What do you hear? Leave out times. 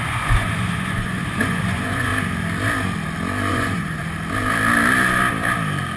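Dirt bike engine revving up and down over and over as the rider accelerates, shifts and backs off on a motocross track, heard from the rider's helmet.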